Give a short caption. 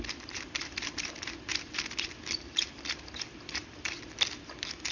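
Precision screwdriver turning a tiny screw to fasten the small plastic cover on a drone gimbal motor.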